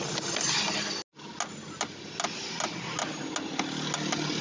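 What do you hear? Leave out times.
Hyundai Santro Xing engine running, heard from inside the cabin while driving, with a steady engine and road hum.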